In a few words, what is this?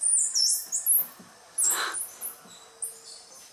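squirrel monkey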